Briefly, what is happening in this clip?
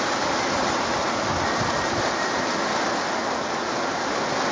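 Heavy rain pouring steadily in a downpour.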